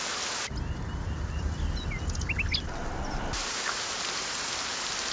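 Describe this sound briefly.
Rain falling in a steady hiss, broken into abrupt spliced sections.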